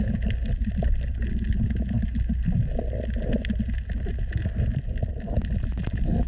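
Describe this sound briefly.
Underwater sound as a free diver works at a pole spear stuck in a reef hole: a muffled low rumble with many sharp, irregular clicks and knocks.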